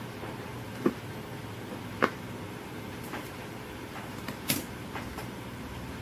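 Light clicks and taps as fingers work the tarantula molt's legs and the pins on a paper-covered pinning block, three of them sharper than the rest, over a steady low hum.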